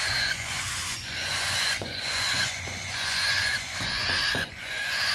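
Baby cockatiel chick begging for food: a run of hissing, wheezy calls about a second long each, one after another with short breaks between them, the typical hunger call of an unweaned cockatiel waiting to be hand-fed.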